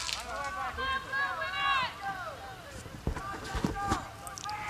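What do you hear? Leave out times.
Voices shouting and calling out across an open soccer field in short bursts.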